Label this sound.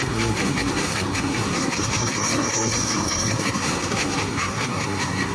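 dog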